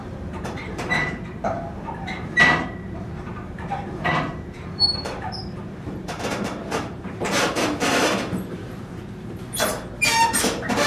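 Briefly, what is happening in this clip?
Cable-and-pulley home gym squeaking and clicking with each repetition.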